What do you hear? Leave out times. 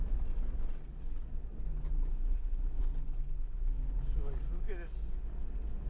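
Camper van driving on a paved road: a steady, deep rumble of engine and tyre noise, heavy in the low end.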